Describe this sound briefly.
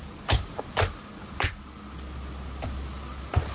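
Fluffy slime being pressed and squished by fingers, giving a run of sharp pops and clicks as trapped air pockets burst.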